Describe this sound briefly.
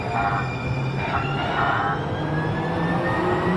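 Siemens light-rail trolley trains passing close by at a grade crossing: steady wheel and running noise.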